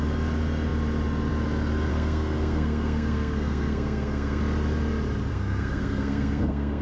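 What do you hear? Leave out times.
Can-Am ATV engine running steadily under way at trail speed.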